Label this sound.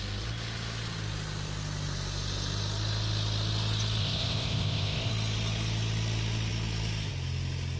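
engine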